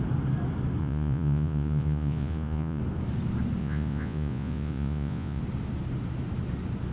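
Mallard ducks quacking faintly a few times over a steady low outdoor rumble.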